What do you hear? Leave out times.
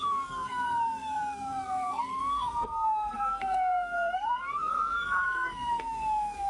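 Police car sirens on the wail setting.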